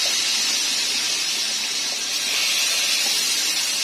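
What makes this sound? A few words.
sizzling oil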